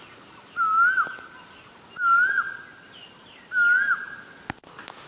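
A bird calling repeatedly: three whistled calls about a second and a half apart, each a held note that dips and then falls away. Two sharp clicks follow near the end.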